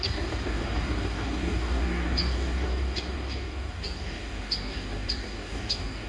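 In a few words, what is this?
bird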